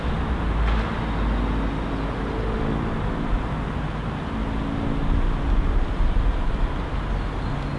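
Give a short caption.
City traffic from the streets below.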